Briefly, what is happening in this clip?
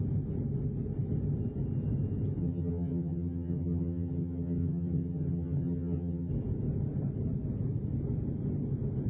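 Steady low drone of a high-wing turboprop airliner's engines, heard from inside the passenger cabin in flight.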